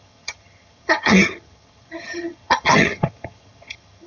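A person sneezing twice, the second sneeze about a second and a half after the first.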